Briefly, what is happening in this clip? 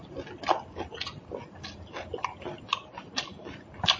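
Close-miked eating of pani puri (golgappa): the crisp hollow puri shells crack and crunch in the mouth, with wet chewing and smacking, in irregular sharp bursts.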